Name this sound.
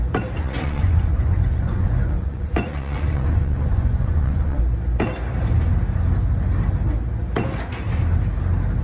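pile driver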